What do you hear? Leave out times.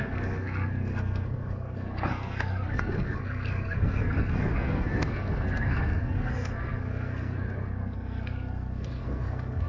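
Boat engine running steadily with a low drone.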